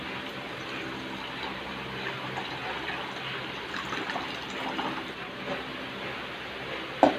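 Water poured from a plastic pitcher into a mini electric rice cooker pot over uncooked rice, a steady splashing fill as the rice is readied for cooking. A single sharp clink about seven seconds in as the cooker's glass lid is set on.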